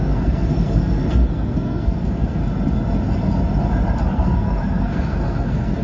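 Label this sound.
freight train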